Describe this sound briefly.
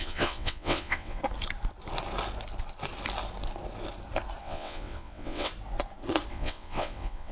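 Frozen ice coated in matcha powder being bitten and chewed close to a clip-on microphone.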